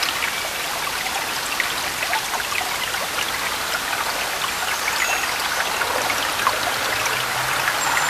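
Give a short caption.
Shallow stream trickling over rocks, a steady quiet wash of water.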